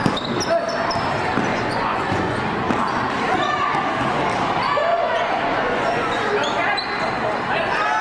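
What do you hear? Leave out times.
Basketball being dribbled and bouncing on a hardwood gym floor, with sneakers squeaking, over steady chatter and calls from players and spectators in a large echoing hall.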